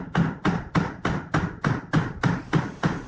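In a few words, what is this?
mallet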